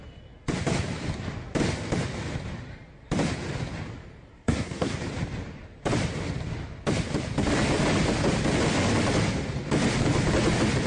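A row of ground-laid festival firecrackers going off in sequence: loud single blasts about every second or so, each echoing away, then about two-thirds of the way in they merge into a continuous rapid barrage of bangs.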